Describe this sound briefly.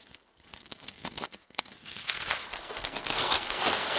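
Brown kraft wrapping paper being torn and crumpled as it is pulled away from a cardboard box, a dense crackling rustle.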